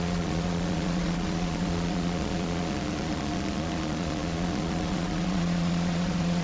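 Steady electrical hum with a constant hiss behind it, unchanging throughout; no other sound.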